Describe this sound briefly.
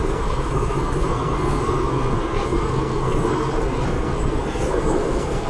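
Steady running noise of a West Rail Line SP1900 electric multiple unit, heard inside the passenger car as it travels between stations: an even rumble and rush of wheels on rail.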